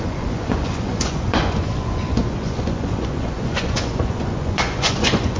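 Fingernails pressing a plastic trim insert into a VW split-screen van's metal beltline trim: light clicks and taps at irregular intervals, several close together in the last couple of seconds.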